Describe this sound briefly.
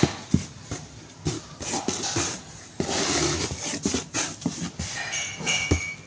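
A hand patting and smoothing sawdust bedding in a cardboard box.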